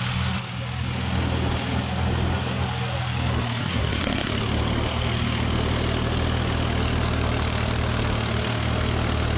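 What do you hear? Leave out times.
John Deere 5045D tractor's three-cylinder diesel engine running steadily, heard from the driver's seat while it drives a rotary tiller through flooded paddy mud.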